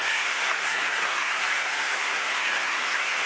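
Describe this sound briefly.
Large audience applauding steadily in a big church nave.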